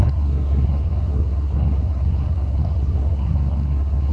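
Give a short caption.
2004 Nissan Maxima's 3.5-litre V6 heard through an RS Type 2.0 N1 cat-back exhaust.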